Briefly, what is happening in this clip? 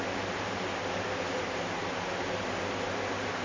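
Steady hum of a running workshop fan: a low, even drone with a constant rush of air over it.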